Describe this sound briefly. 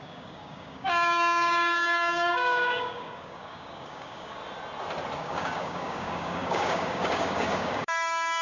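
Indian Railways locomotive horns heard in a run of short clips.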